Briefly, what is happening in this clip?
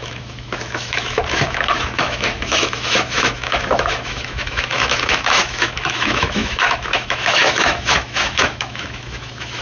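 Clear plastic toy packaging crinkling and tearing as it is pulled open by hand.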